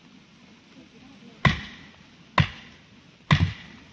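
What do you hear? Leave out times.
Batoning wood with a fixed-blade knife: a wooden baton strikes the spine of the knife as it is driven through a short log.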